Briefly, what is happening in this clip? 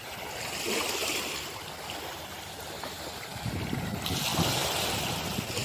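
Small waves washing up a sandy shore at the water's edge.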